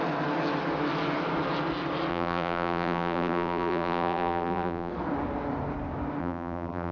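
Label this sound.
race car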